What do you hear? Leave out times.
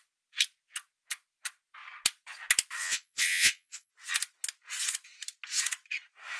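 Small magnetic balls clicking and snapping together as blocks of them are joined into bars and pressed into sheets: many sharp clicks, often in quick clusters, with short stretches of rattling as the balls shift against one another.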